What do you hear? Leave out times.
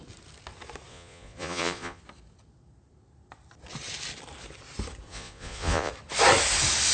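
A cardboard box being opened and unpacked by hand.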